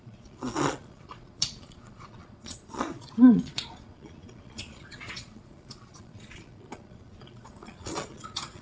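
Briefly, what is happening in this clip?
Close-miked eating: noodles slurped and chewed, with scattered light clicks of chopsticks and a spoon against ceramic bowls.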